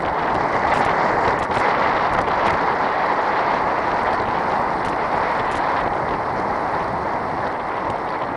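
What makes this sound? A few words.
bicycle riding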